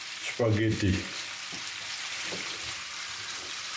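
Shrimp frying in butter and garlic in a frying pan, a steady sizzle. A sharp clack at the very start as the spatula is set down on a plate, and a soft knock near the end.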